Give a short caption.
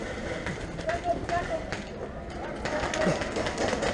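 Paintball markers firing.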